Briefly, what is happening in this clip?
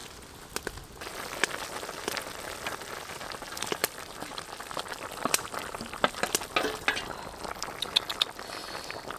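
Wood fire crackling and popping with sharp, irregular snaps under a wok of broth simmering with steady bubbling.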